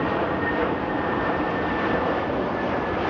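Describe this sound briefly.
Jet noise from a Boeing 767-300ER's General Electric CF6 turbofan engines.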